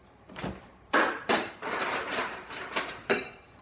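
Kitchen clatter of glassware: a sharp knock about a second in, then a run of clinks and rattles.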